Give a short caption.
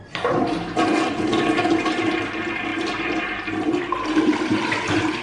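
Toilet flushing.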